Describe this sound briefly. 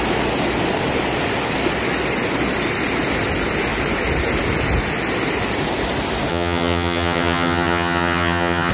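Creek water rushing over rocks in shallow rapids, a steady hiss of flowing water.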